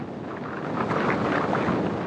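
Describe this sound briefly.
Wind rushing over the microphone of a camera mounted on the outside of a moving car, mixed with the car's road noise.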